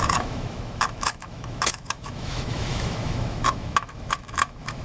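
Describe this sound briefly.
Crackling and snapping of a low-voltage electrical arc as a wire from a 13.8 V, 23 A power supply, shorted through the board, is scraped over a Dell motherboard's circuitry, burning it. The snaps come in dense, irregular clusters.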